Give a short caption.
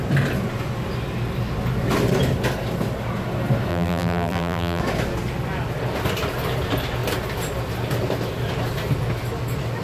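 Interior sound of the ATL SkyTrain, a rubber-tyred automated people mover, getting under way and running along its elevated guideway.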